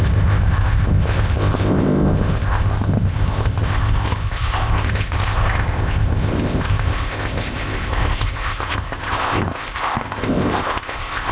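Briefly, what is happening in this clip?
Skis hissing and scraping over snow on a downhill run, with wind buffeting the microphone.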